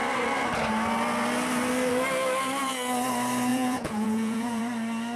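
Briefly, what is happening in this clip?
Rally car engine at full throttle.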